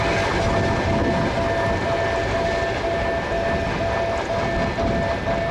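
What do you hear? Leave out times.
Freight wagons rolling over a level crossing.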